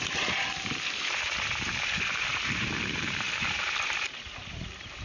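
Chicken pieces deep-frying in a wok of hot oil: a dense, crackling sizzle. The bright upper hiss drops away suddenly about four seconds in, leaving a quieter sizzle.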